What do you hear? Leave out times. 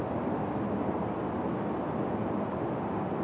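Steady, even rushing noise of station platform ambience with a faint low hum, unchanging throughout; no train is passing.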